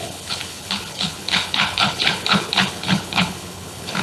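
Computer mouse scroll wheel ticking as it is rolled: a dozen or so faint, quick clicks, about three to four a second, in an uneven run.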